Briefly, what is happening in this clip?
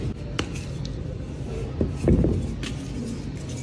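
Hands scraping and crumbling reformed gym chalk in a bed of loose chalk powder.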